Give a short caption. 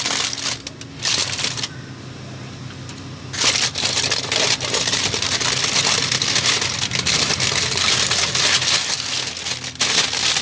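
Aluminum foil pack crinkling and crackling as it is pulled open and a spatula scoops fries out of it. The rustling comes and goes.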